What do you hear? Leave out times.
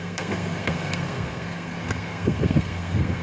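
Plastic door-sill trim being pried off with a screwdriver.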